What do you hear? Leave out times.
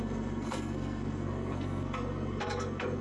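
Wacker Neuson 38Z3 mini excavator's diesel engine running steadily.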